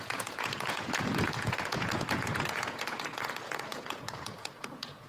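Audience applause, individual claps distinct, thinning out and stopping about four and a half seconds in.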